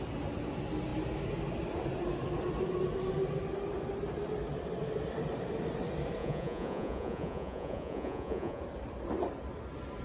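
Tokyu 5080-series electric train accelerating away from a station platform: the whine of its traction motors climbs steadily in pitch as it gathers speed, over the rumble of wheels on rail. A brief sharp click comes near the end.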